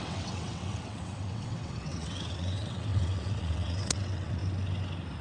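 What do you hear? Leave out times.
Low, steady rumble of an Amtrak diesel passenger locomotive approaching in the distance.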